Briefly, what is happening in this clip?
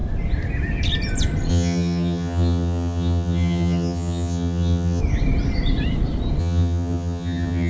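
Birdsong: many short chirps and calls from several birds over a steady low rumble.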